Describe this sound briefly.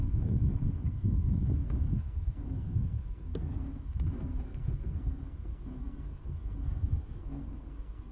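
Wind buffeting the microphone: a low, uneven rumble that swells and dips, with a few sharp clicks of small metal parts being handled.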